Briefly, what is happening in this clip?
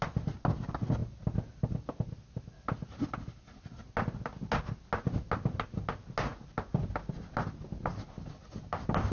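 Writing on a lecture-hall board.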